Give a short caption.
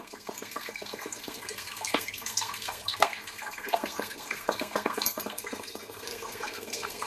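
Wet squelching and clicking as a hand mixes raw prawns with salt and turmeric in a steel plate.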